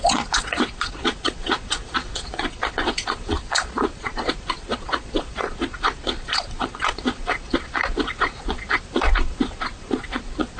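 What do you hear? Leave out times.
A person chewing and biting pieces of snail meat.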